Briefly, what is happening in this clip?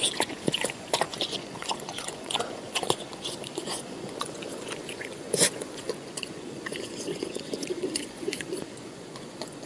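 Small dog crunching and chewing cucumber chunks from a bowl of water.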